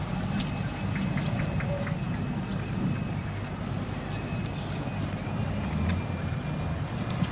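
Outdoor ambience: small birds chirping in short, high runs a few times over a steady low rumble.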